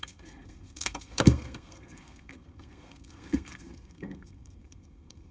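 Cardboard cutouts and tools being handled on a cluttered worktable: scattered light clicks, taps and rustles, with a louder knock about a second in.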